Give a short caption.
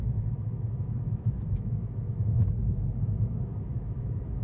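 Car driving.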